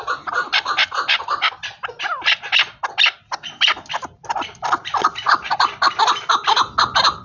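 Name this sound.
chukar partridge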